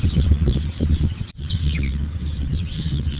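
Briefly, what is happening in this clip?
Small birds chirping and twittering over and over, with a low rumbling background noise underneath.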